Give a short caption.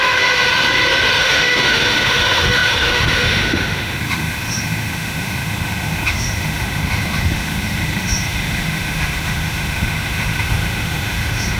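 Electric passenger train passing.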